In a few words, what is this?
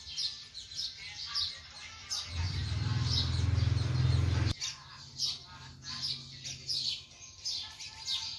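bird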